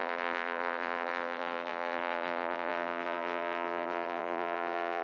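A pair of CF-18 Hornet fighter jets roaring overhead: a steady jet roar from their twin turbofan engines.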